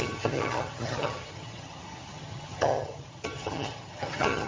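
Fish curry masala sizzling as it fries down in a metal pot, with a metal slotted spoon stirring and scraping through it in several short strokes, the loudest about three seconds in and near the end.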